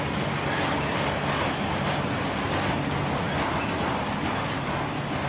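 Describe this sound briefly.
Double-stack intermodal well cars rolling past: a steady rumble of steel wheels on rail with light clicks over the rail joints.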